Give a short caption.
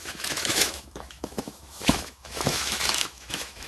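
Brown wrapping paper being torn and pulled off a box, rustling and crinkling in irregular bursts, with a couple of sharp knocks.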